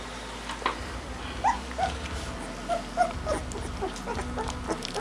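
Young golden retriever puppy whimpering in short high squeaks as it is dosed with wormer. The squeaks are few at first and come thick and fast from about halfway through.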